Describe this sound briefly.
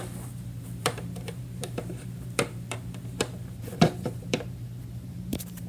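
Scattered light clicks and taps of small toys being handled against a plastic toy-house case, over a faint steady low hum.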